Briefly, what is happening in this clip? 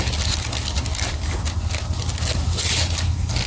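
Irregular crinkling and rustling of food packaging being handled, in short bursts, over a steady low rumble.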